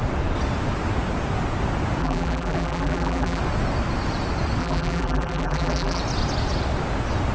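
Steady rushing of a river out of sight, with faint high chirps of small birds over it and a quick run of chirps about five and a half seconds in.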